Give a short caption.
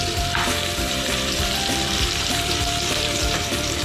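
Beef steak sizzling steadily as it pan-fries in butter in a nonstick frying pan.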